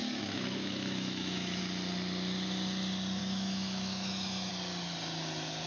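Ford TW-15 pulling tractor's diesel engine running flat out under load while dragging a weight-transfer sled. The engine note holds steady, then sinks lower in the last couple of seconds.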